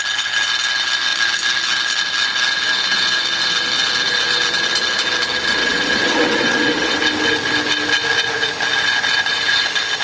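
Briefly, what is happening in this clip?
High-speed rotary tool with a carbide burr whining steadily as it grinds cured JB Weld epoxy filler in an aluminium two-stroke engine case's transfer port, shaping the filler to direct flow.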